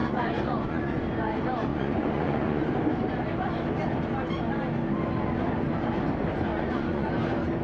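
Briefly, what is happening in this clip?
Interior running noise of a JR West Series 115 electric train at speed: wheels rumbling on the rails under a steady hum.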